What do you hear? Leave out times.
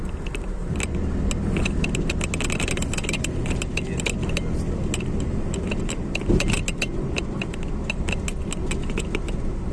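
Car driving in traffic, heard from inside the cabin: a steady engine and road rumble with a constant fine rattling over it.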